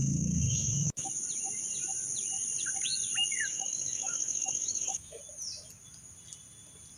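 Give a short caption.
Insects trilling in a steady, high-pitched drone, with scattered short bird chirps.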